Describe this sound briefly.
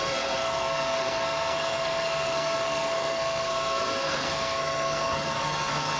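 Helicopter engine and rotor noise heard inside the cabin during takeoff.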